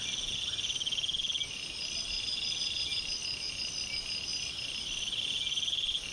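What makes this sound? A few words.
crickets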